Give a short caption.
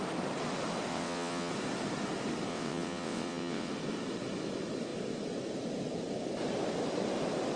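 Heavy Pacific surf breaking and washing through rocks onto the beach: a continuous rush of white water.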